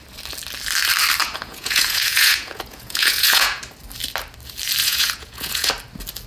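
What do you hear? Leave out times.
Crunching, crackling frost and ice as a frozen, frost-covered rack of beef ribs is worked and pulled apart by hand, in repeated rasping scrapes.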